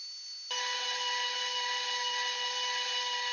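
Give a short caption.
Small 1x30 belt grinder running with a steady whine and the hiss of the belt sanding the wooden handle of a knife.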